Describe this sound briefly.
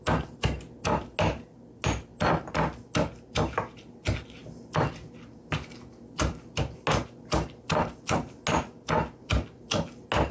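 A pestle pounding green papaya salad ingredients with pieces of tomato in a mortar.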